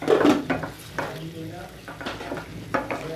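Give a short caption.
Wooden spatula stirring and scraping beaten eggs through fried onions in a non-stick frying pan, in irregular strokes over a light sizzle of frying.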